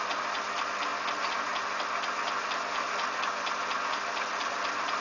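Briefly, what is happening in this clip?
Myford lathe running steadily, turning the base circle of a silver-steel camshaft cam at a light 5 thou cut. A steady machine hum with a fast, regular ticking throughout.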